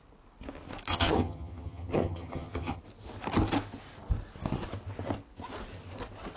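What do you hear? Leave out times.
Packing tape on a cardboard box being cut with scissors and torn off.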